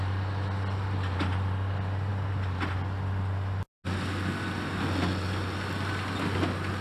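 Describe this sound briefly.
Straight-piped New Holland tractor engine running steadily under load while pulling a Massey Ferguson 187 square baler.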